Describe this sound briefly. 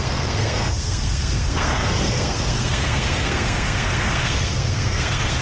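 Loud wind noise buffeting the camera's microphone during a descent under an open parachute, a constant low rumble with brief lulls now and then.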